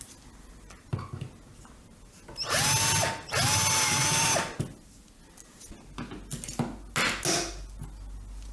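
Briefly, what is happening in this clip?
Power drill running in short spurts, each one spinning up to a steady whine and stopping.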